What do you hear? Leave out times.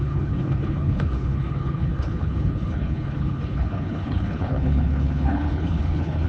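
Z 20500 double-deck electric commuter train heard from inside, running on the line: a continuous rumble of wheels on rail with steady electric tones from the traction equipment.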